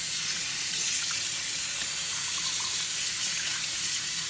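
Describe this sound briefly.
Warm tap water running steadily onto spaghetti in a plastic colander in a stainless steel sink, a continuous hiss.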